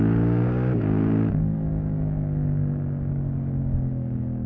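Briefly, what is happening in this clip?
KTM 790 Duke's parallel-twin engine under way at road speed. It accelerates hard in louder bursts.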